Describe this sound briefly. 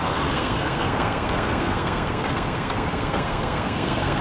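Steady rain and wind noise, with a few faint ticks of drops scattered through it.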